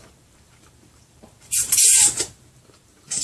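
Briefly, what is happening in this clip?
A person slurping ramen noodles off chopsticks in several short noisy slurps.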